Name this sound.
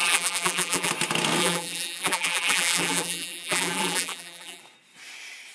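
exhaust pipe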